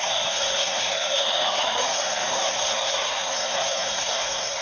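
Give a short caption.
Battery-powered toy bullet train running fast around its plastic track, its small electric motor and gears giving a steady whir.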